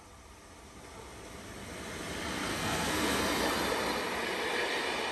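An SBB Re 4/4 electric locomotive hauling a train of passenger coaches passes close by. The running noise of wheels on rails grows louder as it approaches, is loudest about three to four seconds in as the locomotive goes past, and stays loud as the coaches roll by.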